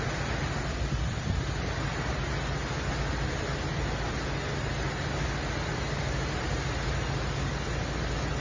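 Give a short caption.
Heavy, wind-driven rain pouring down in a thunderstorm: a dense, even hiss with no distinct thunderclaps.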